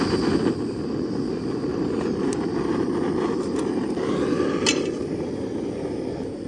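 Backpacking canister gas stove burning steadily at full flame, a constant low rushing hiss. About four and a half seconds in there is a light clink as a frying pan is set on the stove's pot supports.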